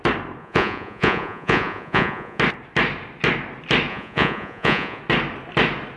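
Hand-held drill dumbbells clacked together in unison by a large group, a sharp clack about twice a second in a steady beat, each with a short ringing tail.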